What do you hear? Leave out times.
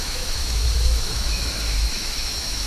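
A steady chorus of night insects trilling without a break at two high pitches, over a low rumble that swells and fades.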